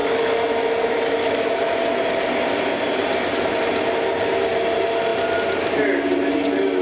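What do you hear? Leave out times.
MTH O gauge model train rolling by on three-rail track: a steady mechanical whir from the locomotive motor and wheels, with steady humming tones.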